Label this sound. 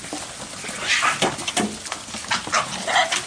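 fox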